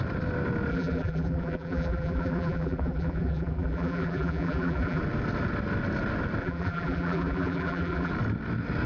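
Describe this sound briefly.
Onboard sound of a small electric RC airplane, a GWS Slow Stick: the propeller and motor whine over steady wind rush on the camera.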